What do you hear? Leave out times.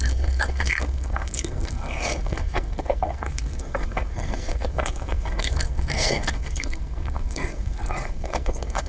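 Close-miked chewing, biting and crunching as a person eats saucy rice paper dumplings and noodles: many short, irregular crunches and mouth clicks throughout.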